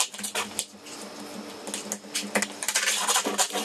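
Heating cable being pressed into the studs of a Schluter Ditra Heat membrane: a run of light, irregular plastic clicks and taps.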